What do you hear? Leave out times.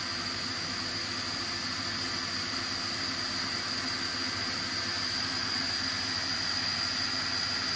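Haas CNC milling machine running steadily, its spindle turning a 16 mm end mill, a constant hum with a thin high whine over it.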